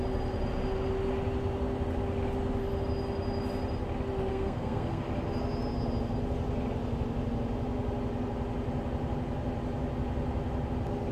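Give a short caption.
Interior of a SOR NB12 city bus on the move: its Iveco Tector six-cylinder diesel and ZF automatic gearbox running with a steady drone and hum.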